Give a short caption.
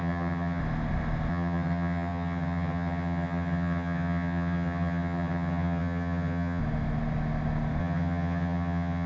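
Cockpit sound of a Cruiser PS-28 light aircraft in flight: its Rotax 912 engine and propeller drone steadily.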